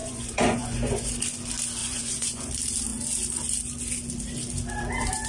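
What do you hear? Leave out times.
Lemongrass stalks being bent, folded and knotted by hand.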